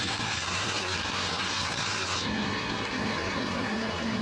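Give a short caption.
Engines running steadily under a broad hiss.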